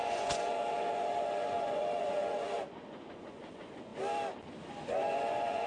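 Steam locomotive whistle sounding several tones at once: a long blast of about three seconds, a short toot, then another long blast starting about two-thirds in, over a steady hiss.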